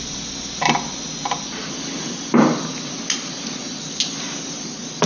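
Scattered light clicks and knocks of a hard plastic strobe-light housing and hand tools being handled on a workbench, about six in all, the loudest about halfway through and at the very end.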